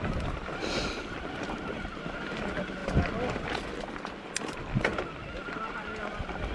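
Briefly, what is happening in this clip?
Mountain bike ridden over a rocky gravel trail: tyres crunching on loose stones, with frequent sharp rattles and knocks from the bike over bumps, over a steady rush of noise.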